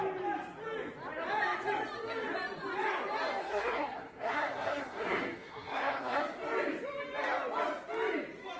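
A small crowd of wrestling spectators shouting and yelling, many voices overlapping without a break.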